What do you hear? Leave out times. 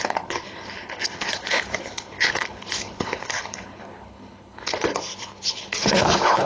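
Smartphone's cardboard retail box and packaging being handled close to the microphone: scattered rustles, scrapes and light taps.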